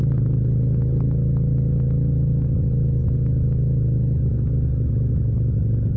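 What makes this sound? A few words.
motorcycle engine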